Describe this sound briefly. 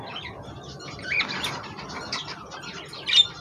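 A roomful of caged parrots and small birds chirping at once: a constant scatter of short chirps, with a few louder calls standing out.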